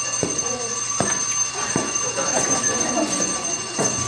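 A bell ringing steadily, with several fixed high tones held together, stopping near the end.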